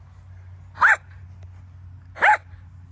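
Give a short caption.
Small terrier barking in short, sharp, high-pitched yaps during ball play: about nine barks with uneven gaps, including a quick triple and a quick double.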